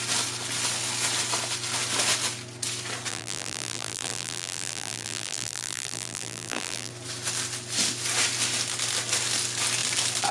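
Plastic bubble wrap crinkling and rustling as hands turn and pull at it, with many small sharp crackles.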